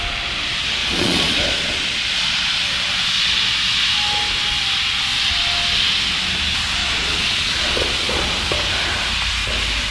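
Weighted push sled sliding across artificial turf: a steady scraping hiss.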